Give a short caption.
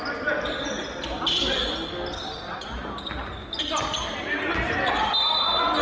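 Live basketball game sounds in an echoing sports hall: the ball bouncing on the court floor, short high squeaks of shoes, and players and spectators calling out.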